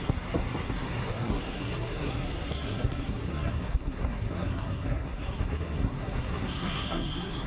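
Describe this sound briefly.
Wind and road noise from riding a two-wheeler through city traffic, its engine humming steadily under the rush of air.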